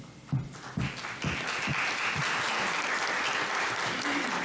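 Audience applauding, swelling about half a second in and dying away near the end, with a few low thumps just before it starts.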